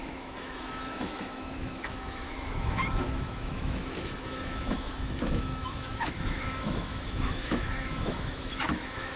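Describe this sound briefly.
A car running on the move.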